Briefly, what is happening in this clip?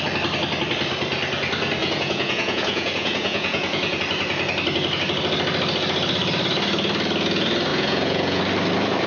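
Ford Ranger engine running on spray paint sprayed into its intake, with a connecting rod broken out through the block and oil pan.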